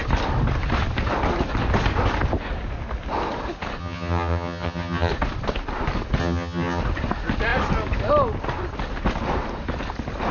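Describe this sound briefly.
Downhill mountain bike clattering and rattling over rocks and roots at speed, a dense run of knocks and jolts over a steady low wind rumble on the helmet-mounted microphone. The rider breathes heavily throughout.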